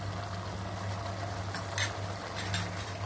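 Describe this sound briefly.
A steady low hum with a faint even hiss.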